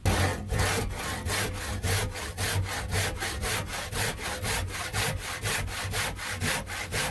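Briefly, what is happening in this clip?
A hand saw cutting through a softwood board with quick, even back-and-forth strokes.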